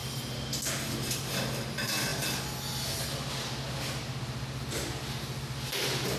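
Steel pointed trowel scraping and tapping against tile and mortar inside a shower niche, with a few sharp clinks, the loudest about five and a half seconds in.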